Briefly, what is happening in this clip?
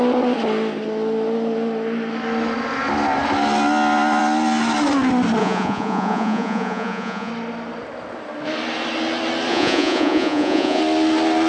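Race-prepared touring car engines on a hillclimb, running hard at high revs. The pitch steps up through the gears and drops on downshifts into the bends, as cars come through one after another.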